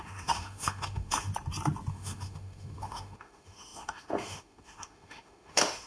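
Scattered plastic clicks and knocks of hands handling and pressing on a steam iron's plastic housing. A low hum runs under the first half and cuts off suddenly, after which only a few louder clicks come, the last near the end.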